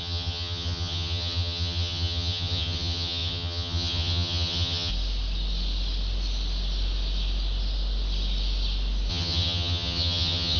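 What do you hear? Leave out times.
A high, rasping buzz made of rapid pulses, like a chorus of insects, swelling slowly and steadily louder over a low steady hum.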